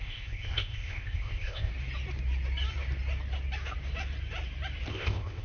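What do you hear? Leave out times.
A steady chorus of bird calls, thick and continuous, over a low wind rumble on the microphone, with a few sharp clicks.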